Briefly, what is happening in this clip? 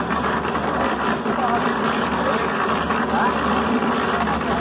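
Concrete mixer running steadily, its drum turning and churning a wet lime-and-cement render mortar as sand is added.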